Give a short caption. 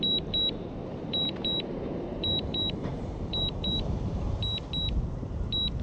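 DJI Mini 2 remote controller sounding its return-to-home alert.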